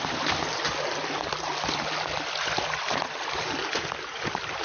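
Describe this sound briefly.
Irrigation water rushing and splashing steadily through a just-opened gate in a concrete watercourse, flooding into the field.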